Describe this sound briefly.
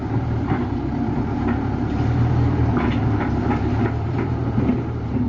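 Kato tracked excavator's diesel engine running under working load, its pitch rising and falling as the hydraulics work, with frequent clanks and knocks from the bucket and boom.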